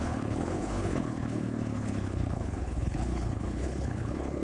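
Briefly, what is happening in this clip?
2017 KTM 450 XC-F's single-cylinder four-stroke engine running steadily while the dirt bike is ridden, its pitch rising and falling a little with the throttle.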